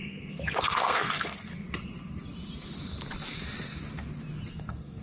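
A sunfish splashing once at the water's surface beside the canoe, about a second in, the splash dying away within about half a second.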